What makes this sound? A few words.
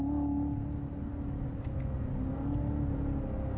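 car engine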